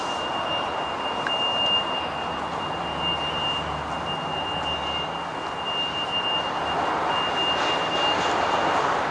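Subway station platform ambience: a steady rushing hum with a thin, high-pitched whine over it that stops near the end.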